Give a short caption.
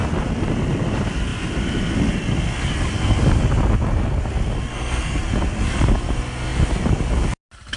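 Motorbike running while being ridden, with a heavy low rumble on the phone's microphone.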